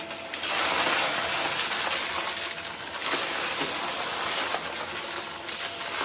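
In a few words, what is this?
vacuum cleaner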